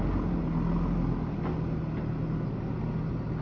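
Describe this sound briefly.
Diesel engine of a JCB backhoe loader running steadily at low revs.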